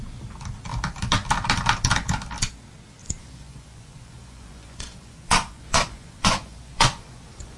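Small metal laptop screws rattling and clicking in the hand, then set down one by one on a wooden tabletop: four sharp clicks about half a second apart near the end.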